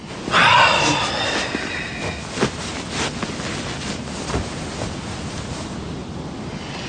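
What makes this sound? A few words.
bedding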